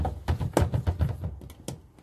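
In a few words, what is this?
washing machine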